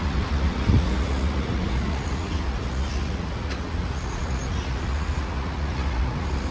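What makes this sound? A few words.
cat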